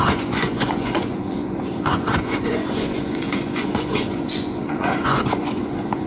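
Kitchen knife slicing a red bell pepper into strips, the blade clicking against a wooden cutting board in irregular strokes, about one or two a second. A faint steady hum sits underneath.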